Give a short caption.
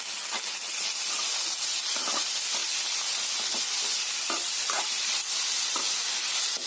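Onions, garlic and chopped tomatoes sizzling in hot oil in an aluminium kadai.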